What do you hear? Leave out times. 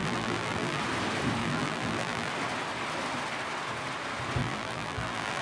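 Steady heavy rain falling on a roof.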